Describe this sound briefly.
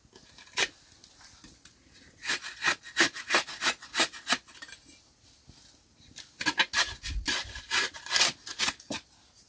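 A knife blade scraping and shaving along strips of bamboo in runs of short strokes, with pauses between the runs.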